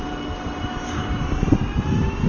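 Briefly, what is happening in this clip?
Electric train pulling away, its traction motors giving a whine that climbs steadily in pitch as it accelerates.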